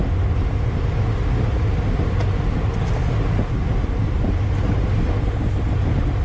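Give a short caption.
Steady, loud wind rush buffeting the microphone of a camera riding on a racing bicycle at speed.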